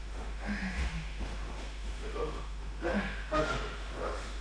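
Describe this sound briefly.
Indistinct voices talking on and off in a large hall over a steady electrical hum.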